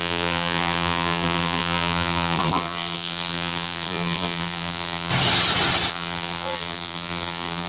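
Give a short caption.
Green chilli and garlic paste and onions sizzling as they fry in hot oil in an aluminium pot, with a metal ladle stirring.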